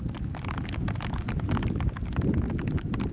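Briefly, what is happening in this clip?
Wind buffeting the microphone in a steady low rumble, over quick crackling and knocking as camping gear and a plastic bag are rummaged through by hand.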